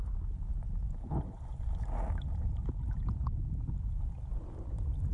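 Muffled rush of creek water heard through a camera held underwater: a steady low rumble with scattered small clicks and knocks.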